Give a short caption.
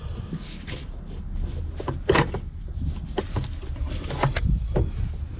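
Tools and parts being handled during repair work: irregular clicks and knocks, a couple of them sharper than the rest, over a steady low rumble.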